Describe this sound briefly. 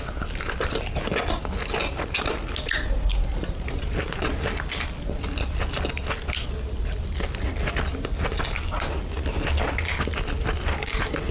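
Close-miked chewing of Indian street food, with many short, sharp crunches.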